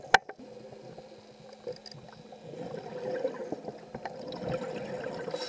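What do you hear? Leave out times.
A scuba diver breathing underwater through a regulator.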